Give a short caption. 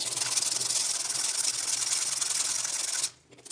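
Abrasive rubbing on the iron handles of an antique areca nut cutter.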